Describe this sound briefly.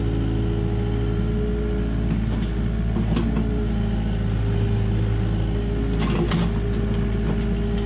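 LiuGong hydraulic excavator's diesel engine running steadily while the machine clears a bench.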